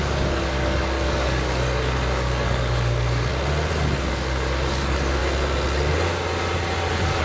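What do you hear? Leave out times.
Truck-mounted Highway HHF pressure digger running under load as its auger bores into the ground: a steady low engine drone with a higher whine that drifts slowly in pitch. The engine note shifts a couple of times as the load changes.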